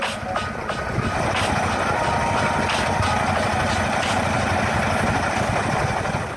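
Diesel semi-truck engine running at idle: a steady low rumble with a few light clicks over it.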